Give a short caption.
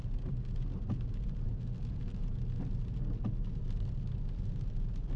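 Rain hitting a car as it drives, many scattered drop ticks over a steady low rumble.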